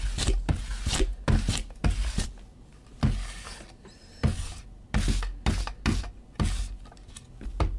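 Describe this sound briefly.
Hands handling objects on a tabletop.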